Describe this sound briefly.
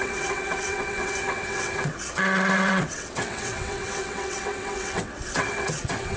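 Stepper motors of a DIY desktop CNC driving its table along steel rods, giving a steady multi-tone whine with several brief breaks.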